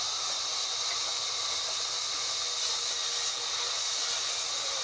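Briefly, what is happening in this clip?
Vertical band saw in a sawmill running steadily as its blade rips lengthwise through a log, making a constant high hiss.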